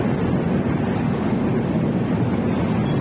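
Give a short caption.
Steady rushing wind on the microphone aboard a moving train.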